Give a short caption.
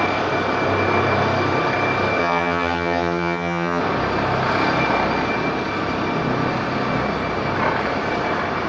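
Helicopter flying overhead.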